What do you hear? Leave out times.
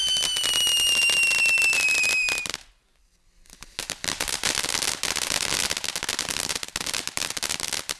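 Black Cat "Ratta-tat-tat" ground fountain firework.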